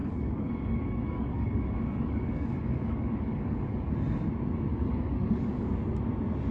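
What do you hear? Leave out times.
Transperth B-series electric train heard from inside the carriage as it pulls away: a steady rumble of wheels on rail, with the traction motors' whine rising slowly in pitch as the train gathers speed.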